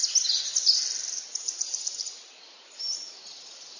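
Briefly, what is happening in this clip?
Songbirds singing: dense, rapid, high-pitched chirping and twittering in two long bouts, with quieter gaps between them.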